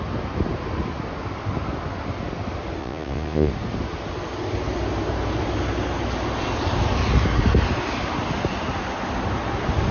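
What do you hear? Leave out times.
Wind buffeting the microphone in uneven gusts, over a steady background hum of distant city traffic.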